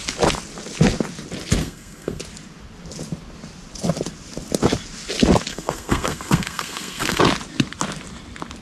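Footsteps on dry twigs and brush: a string of uneven crunching steps, the loudest about a second in and about seven and a half seconds in.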